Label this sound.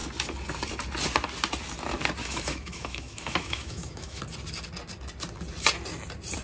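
paper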